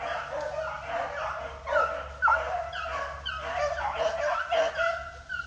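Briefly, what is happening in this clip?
A pack of beagles baying on a rabbit's track: many short, overlapping barks and bawls with no break, the sound of the dogs in full cry running a rabbit.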